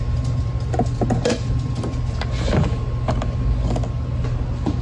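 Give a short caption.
Plastic clicks and knocks from a single-serve coffee maker being handled, its lid and pod holder set and snapped shut.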